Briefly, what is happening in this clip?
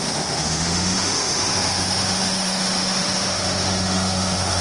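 Kubota DC-70 rice combine harvester running under load as it cuts and threshes rice.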